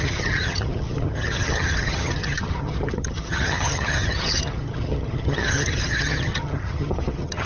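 Spinning reel being cranked to wind in a small fish that is still fighting. The reel whirs in repeated spells about every second and a half, with small clicks, over a steady low wind rumble on the microphone.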